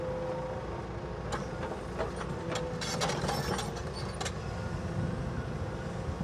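Diesel engines of a CAT 323 tracked excavator and a dumper running with a steady hum and a faint steady whine, with a cluster of sharp metallic clanks and rattles from about one and a half to four and a half seconds in as the excavator swings its bucket.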